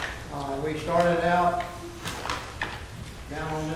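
A man speaking: a sermon-style address at a lectern.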